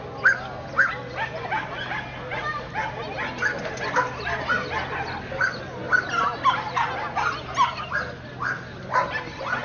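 A dog barking over and over in quick succession, roughly two short barks a second.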